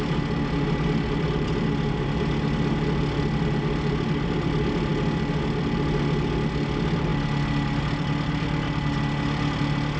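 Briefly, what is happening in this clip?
Race car's engine idling steadily, heard from inside the stripped cabin.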